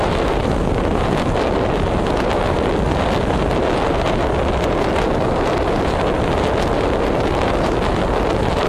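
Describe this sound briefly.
Steady wind noise buffeting the microphone over the road noise of a car being driven.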